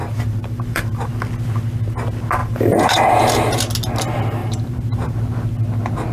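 Small clicks and handling noises as a revolver's rubber grip is worked and its plastic panels and stored pin are pried out with a small screwdriver, over a steady low electrical hum. A brief low voice-like murmur comes about two and a half seconds in.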